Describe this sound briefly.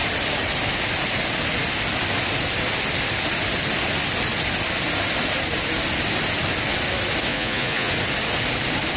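Multi-jet fountain running, its water jets splashing into the basin in a steady, even hiss.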